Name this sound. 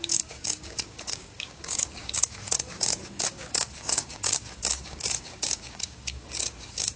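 scissors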